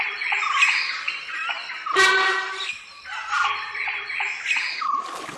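Forest birds chirping, with a single loud honking call about two seconds in lasting under a second: the alarm call of a sambar deer.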